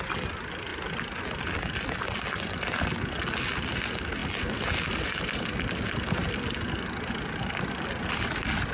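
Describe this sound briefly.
A bicycle being ridden: rattles and clicks from the bike and tyres over an uneven surface, with a low wind rumble on the microphone.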